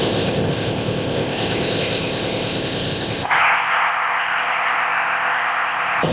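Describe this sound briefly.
Steady hiss and hum of a radio channel carrying no speech.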